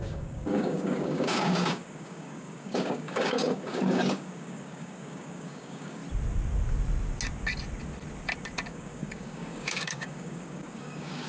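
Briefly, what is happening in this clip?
Scattered metallic clicks, clanks and knocks of tools and parts being handled while working on the car's engine.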